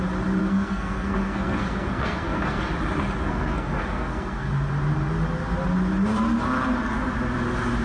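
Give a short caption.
BMW N52B30 3.0-litre straight-six of a 330i with a BMW Performance exhaust and straight-piped midpipe delete, pulling in a low gear at around 3000 rpm, heard from inside the cabin.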